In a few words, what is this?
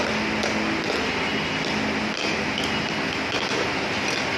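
tongs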